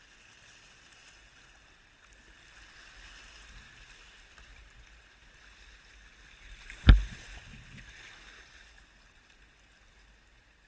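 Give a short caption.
Kayak paddling on a fast-flowing river: a faint, steady rush of moving water around the boat.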